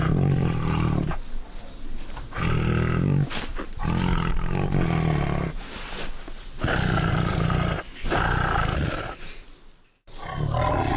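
Lion roaring: a run of about seven loud, deep calls, each about a second long with short gaps, a brief break about ten seconds in, then another call starting.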